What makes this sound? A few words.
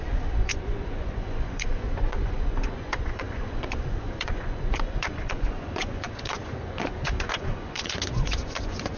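hand claps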